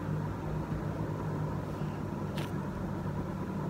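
Steady low background hum, with a single faint click about two and a half seconds in.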